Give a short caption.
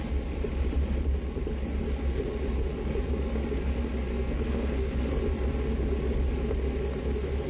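Whirl-A-Way flat surface cleaner running on block paving: high-pressure jets from its spinning spray bar hiss against the surface under the housing, over the steady drone of the pressure washer.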